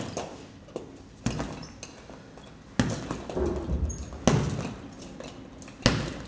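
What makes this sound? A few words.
punching bag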